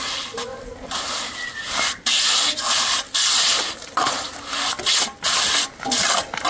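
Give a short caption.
Irregular scraping and rubbing strokes, short and uneven.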